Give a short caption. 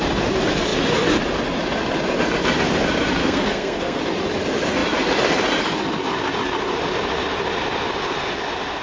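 Freight cars rolling past and clattering over the rails.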